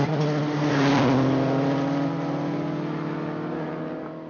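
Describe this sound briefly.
Rally car engines at full throttle, one car after another, about five passes. Each one revs high and climbs through the gears with quick shifts, swells as the car approaches and falls away as it passes. The first is a Subaru Impreza rally car.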